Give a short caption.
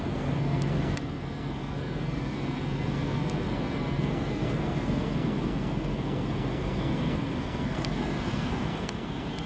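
Vehicle and traffic noise: a steady low hum of diesel truck engines.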